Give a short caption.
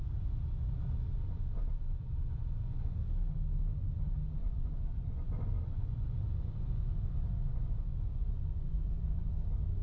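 Ride noise inside a moving 2010 IC FE300 school bus with a MaxxForce DT diesel: a steady, loud, low engine and road rumble, with short knocks and rattles from the body and seats now and then.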